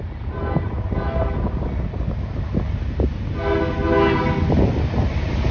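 Diesel freight locomotive's air horn sounding twice, a short blast about half a second in and a longer one around three and a half seconds in, over the low rumble of the approaching freight train.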